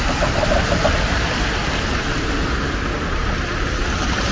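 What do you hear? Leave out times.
City street ambience: a steady wash of traffic noise from passing cars.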